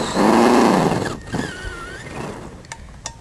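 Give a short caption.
Axial SCX10 RC crawler's electric motor and gear drivetrain whining in repeated bursts of throttle, the pitch rising and falling, as its wheels churn through deep snow.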